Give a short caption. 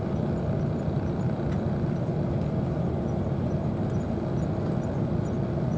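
A steady low mechanical hum, like an engine running at idle, holding even throughout, with a few faint high chirps above it.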